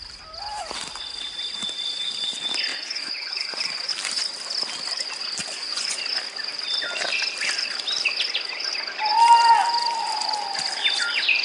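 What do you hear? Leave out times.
Night ambience.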